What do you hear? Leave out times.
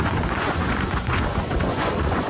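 Wind buffeting the microphone on a boat running at speed, with the rush and splash of water off the hull and wake. The noise is loud and gusting, with no clear engine note standing out.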